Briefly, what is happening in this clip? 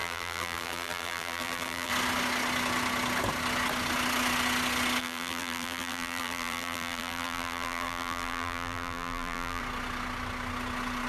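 Heavy truck's diesel engine idling steadily.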